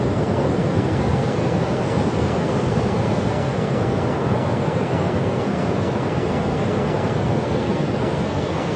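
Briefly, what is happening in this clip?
Steady rush of ocean surf breaking on a sandy beach, an even roar of white water with no single wave standing out.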